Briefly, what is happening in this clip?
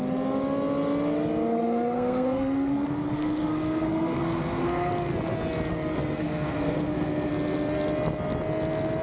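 Sport motorcycle engine heard from on board at speed, its note climbing and falling with the throttle through corners and straights.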